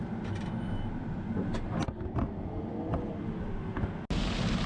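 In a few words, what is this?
disc harrow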